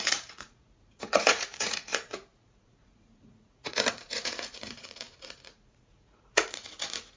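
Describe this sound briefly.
Dry, coarse beach sand on sandpaper crunching as a flat metal blade presses and scrapes through it, in runs of dense crunching separated by short pauses.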